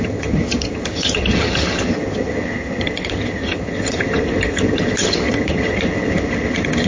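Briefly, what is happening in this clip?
Fingers handling 35 mm film in the open body of a Canon FX camera: irregular small clicks, taps and scrapes as the film leader is threaded onto the take-up spool.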